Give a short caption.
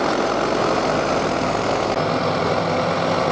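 1976 John Deere 450-C crawler bulldozer's diesel engine running steadily under load as the dozer pushes dirt and rock along a gravel road. The engine note shifts abruptly a few times.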